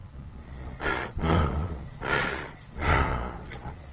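A person sighing and breathing heavily: four breathy exhalations starting about a second in, over a faint low hum.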